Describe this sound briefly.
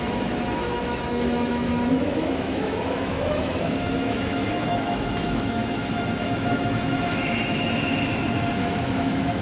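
Steady rumble and hum of a high-speed electric train standing at an underground station platform.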